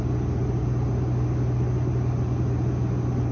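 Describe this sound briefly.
Cabin drone of a De Havilland Canada Dash 8-Q200 turboprop heard from a seat beside the propeller: a loud, steady hum with a strong low propeller tone.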